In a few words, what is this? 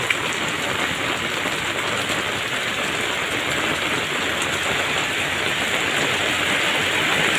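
rain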